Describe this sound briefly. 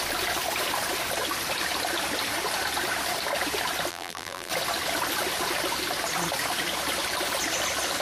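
Shallow creek trickling over stones, a faint steady sound of running water.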